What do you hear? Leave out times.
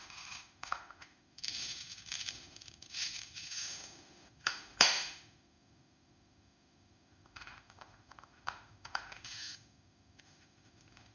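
Close handling noises from small plastic toy containers being opened and small beads and blue pieces tipped into trays of slime: a series of short rustles and clicks with quiet gaps between.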